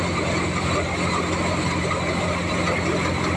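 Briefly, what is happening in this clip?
Tractor-driven NVT thresher running steadily while threshing jowar (sorghum), a dense even machine noise over the steady low hum of the John Deere 5050D's diesel engine driving it.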